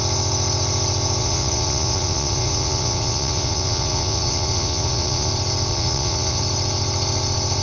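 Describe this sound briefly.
Compressor nebulizer running steadily: an unchanging low motor hum with a bright hiss of air and mist through the mask.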